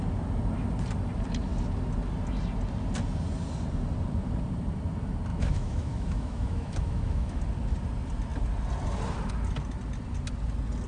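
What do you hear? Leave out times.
Steady road and engine rumble inside a moving car, with a few light clicks or knocks scattered through it.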